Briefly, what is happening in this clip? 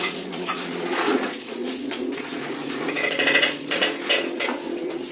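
Hand tools scraping and clinking on a wet cement floor screed, many short scrapes and taps in irregular succession, over a steady low hum.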